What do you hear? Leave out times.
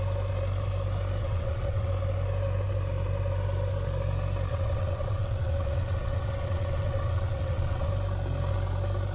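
JCB 3DX backhoe loader's diesel engine running steadily as the front loader bucket pushes and levels soil.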